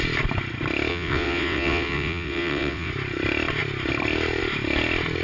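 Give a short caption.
Kawasaki KLX110 pit bike's small single-cylinder four-stroke engine running while the bike is ridden over a dirt trail, with clatter and knocks from the bumps.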